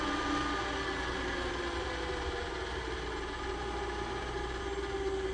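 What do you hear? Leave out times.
Vintage KitchenAid K45 stand mixer running with its beater in an empty glass bowl, the motor whirring steadily.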